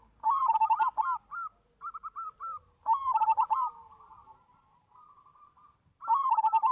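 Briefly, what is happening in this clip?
A zebra dove (perkutut) cooing over and over.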